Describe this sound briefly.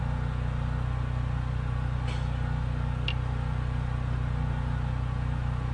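A steady low hum of a running machine.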